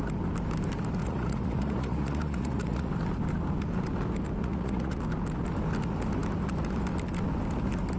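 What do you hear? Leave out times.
Motorcycle running steadily on the road while riding, its engine and the wind and road noise making a continuous loud rumble, with many small clicks and knocks over it.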